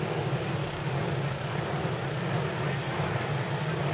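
Engines of antique pre-1910 board-track racing motorcycles running at racing speed around the track, a steady loud drone.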